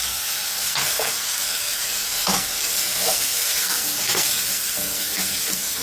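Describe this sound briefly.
Ground spice paste of shallot, garlic and candlenut, with galangal, ginger, lemongrass and salam leaves, sizzling in oil in a wok as a spatula stirs it. There are a few sharper scrapes of the spatula against the pan.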